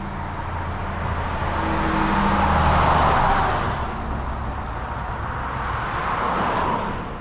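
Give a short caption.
Two cars passing by one after the other.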